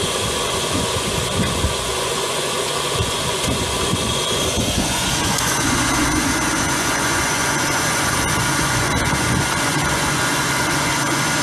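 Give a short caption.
The Grant 50/90 oil boiler's burner starting up and running with a newly fitted jet: a steady hum from the burner fan motor and oil pump.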